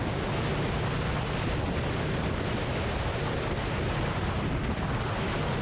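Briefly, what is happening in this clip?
Yamaha VMAX 1700's V4 engine running steadily at highway cruising speed, heavily covered by wind rush buffeting the microphone.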